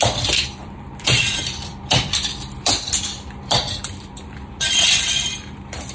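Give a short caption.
Stiletto heels striking a tiled floor and crushing small toy cars underfoot.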